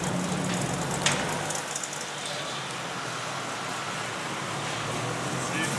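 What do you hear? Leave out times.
Shelby GT500 'Eleanor' V8 idling with a steady low burble as the car creeps out at walking pace.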